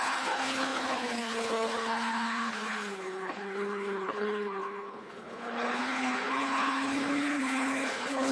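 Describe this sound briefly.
Hill-climb race car engines at full throttle, revving high and running up through the gears, the pitch falling at each upshift. Several loud runs come and go with quieter gaps between them.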